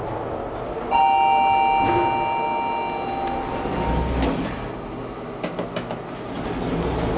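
Schindler Elegant MRL lift arriving at a floor: a single two-tone arrival chime rings out about a second in and fades over a couple of seconds, over the steady hum of the cab. The doors then slide open, with a low rumble near the middle and a few quick clicks after.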